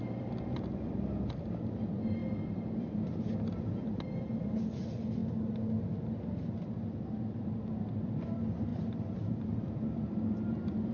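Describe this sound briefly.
A car being driven.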